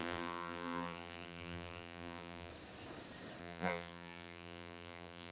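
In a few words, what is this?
insects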